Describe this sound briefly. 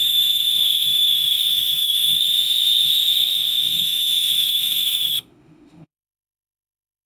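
High-pitched steady whistle from a rechargeable 50 kHz ultrasonic cleaner driving a glass bottle of tap water.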